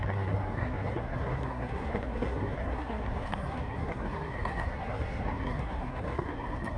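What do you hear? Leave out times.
Steady rumbling motion noise from a camera worn by a walking dog, with a few faint clicks.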